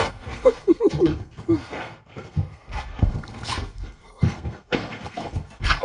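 American Staffordshire terrier puppy tearing around with the zoomies: a busy run of thumps and scuffles, with a few short whines about half a second in.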